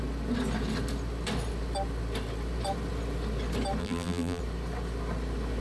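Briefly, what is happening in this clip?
Caterpillar excavator's diesel engine running steadily.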